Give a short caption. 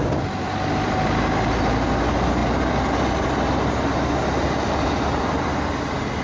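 Suzuki Swift hatchback driving: a steady low road-and-engine rumble heard from inside the cabin.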